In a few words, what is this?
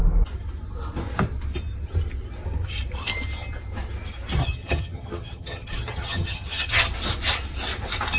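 fish scaling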